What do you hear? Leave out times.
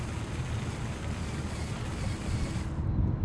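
LEGO Technic RC car running: two Power Functions L-motors and their plastic gear train whining steadily while the wheels rattle over brick pavers, heard from a camera mounted on the car.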